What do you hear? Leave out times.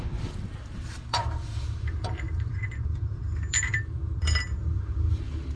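Small metal parts of a steam traction engine's boiler fitting, a plate with a threaded stud and nut, being handled and fitted.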